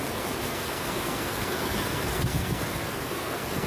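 Steady hiss of heavy rain falling, with a brief low thump about two and a half seconds in.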